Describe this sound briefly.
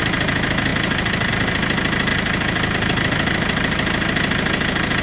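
Italian level crossing warning bells ringing nonstop in a rapid, even repetition, the steady bright ring of an active crossing warning of an approaching train.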